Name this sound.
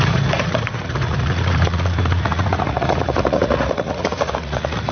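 skateboard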